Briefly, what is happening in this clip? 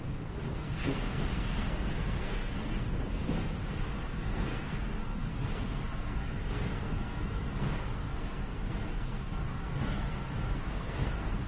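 Diesel railcar running, a steady engine drone over the rumble of wheels on rails.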